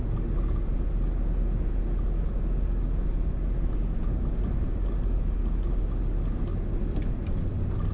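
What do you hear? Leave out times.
Truck engine and tyres droning steadily, heard from inside the cab while driving over a snow-covered road.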